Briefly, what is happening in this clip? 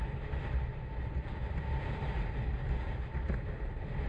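Motorcycle engine running steadily on the move, with a dense, even rumble throughout.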